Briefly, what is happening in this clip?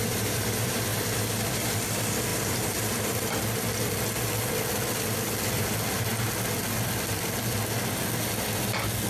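Capelin frying in oil in a nonstick pan over a gas flame at medium-low heat: a steady gentle sizzle over a low hum.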